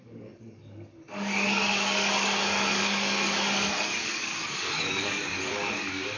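Cordless power drill starting abruptly about a second in and running continuously against an aluminium window frame section. A steady motor hum underneath drops away partway through while the drill keeps running.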